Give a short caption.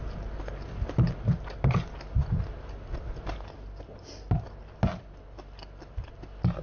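Close-miked eating: chewing and mouth sounds of soft tofu and noodles in peanut sauce, with a metal spoon clicking and scraping on the tray in sharp, scattered strokes.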